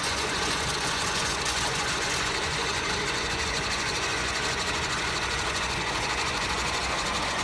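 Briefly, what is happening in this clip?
Belt-driven cast-iron meat grinder running steadily under load as raw meat is forced through its cutting plate.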